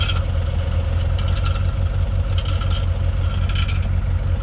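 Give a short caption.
A compact tractor's diesel engine idles steadily close by, with an even low pulse. Over it come scattered metal clinks and scrapes as a tow chain is hooked to the tractor's rear hitch.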